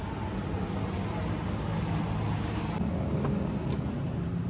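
A car engine running steadily with a low hum, over general workshop noise.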